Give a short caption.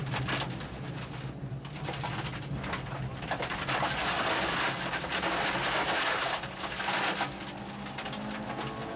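Peugeot 205 rally car's 1.9-litre four-cylinder engine running hard at speed, heard inside the cabin, under a constant crackle and rattle of stones and loose surface hitting the car.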